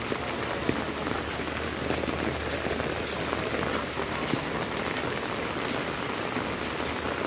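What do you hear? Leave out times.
Heavy rain falling steadily on a wet paved lane and leafy plants, an even hiss.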